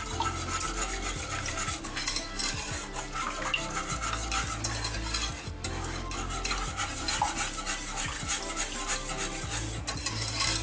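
Wire balloon whisk beating milk, egg, sugar and yeast in a saucepan: a steady quick run of clicks and scraping as the wires hit the pan.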